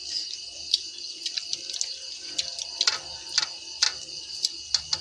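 Steady high-pitched trilling of night insects such as crickets, with scattered sharp clicks and taps from people eating by hand around metal bowls.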